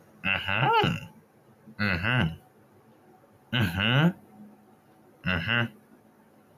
Speech > Solo speech
Me saying Mm-hmm in 5 takes. Recorded with webcam microphone.